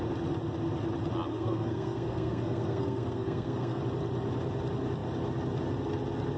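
Truck engine running steadily at low speed, heard from inside the cab, a continuous drone with a steady whine over it.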